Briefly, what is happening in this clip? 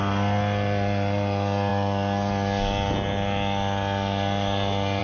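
Small outboard motor running.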